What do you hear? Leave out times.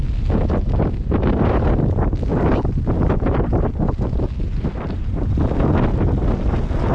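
Wind buffeting the microphone.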